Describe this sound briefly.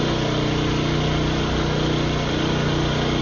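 A portable generator's engine running steadily at a constant speed, with a continuous low hum.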